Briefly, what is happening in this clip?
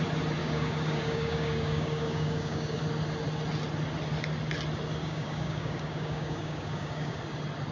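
Engines of heavily loaded trucks running as they work around a hairpin bend: a steady drone that fades gradually as the trucks move away.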